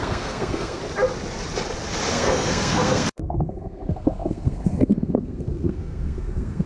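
Wind buffeting an action camera's microphone over shallow surf splashing around a wading dog. About three seconds in, the sound cuts abruptly to the muffled underwater sound of the dog paddling: dull knocks and bubbling with no hiss above.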